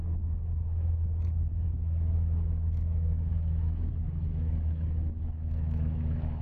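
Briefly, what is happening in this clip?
Lisunov Li-2's two nine-cylinder radial engines at full takeoff power, a steady deep propeller drone as the airliner rolls, lifts off and climbs away.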